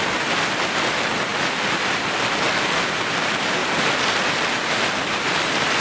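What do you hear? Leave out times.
Steady, loud rush of airflow over a camera carried on the nose of an RC motor glider in flight, with no clear motor tone above it.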